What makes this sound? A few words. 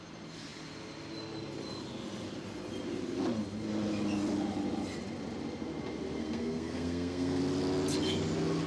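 train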